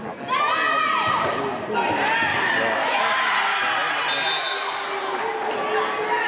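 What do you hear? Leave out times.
Indoor volleyball rallies in a reverberant gym: the ball is struck and bounces on the hardwood, and players and spectators shout and call out throughout.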